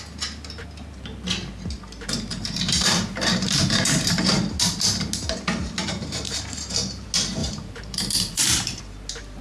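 A plastic CPU-cooler fan and its mounting clips clicking and rattling against the metal fins of a Deepcool AG620 dual-tower heatsink as the fan is fitted back on, with a flurry of clicks in the middle and one louder click near the end.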